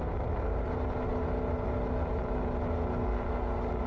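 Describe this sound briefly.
Ford Mustang GT's 5.0-litre V8 running through a Borla ATAK cat-back exhaust, heard through an action camera's own microphone while the car drives. The note holds steady at cruising revs for most of the time.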